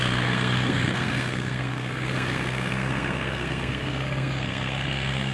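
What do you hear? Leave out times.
Hindustan tractor's diesel engine running steadily under load as it hauls two heavily loaded sugarcane trolleys. It holds a constant low note and fades slightly as it moves away.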